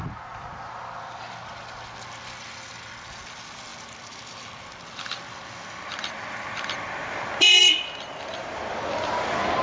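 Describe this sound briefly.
Ebusco battery-electric city bus approaching and driving past.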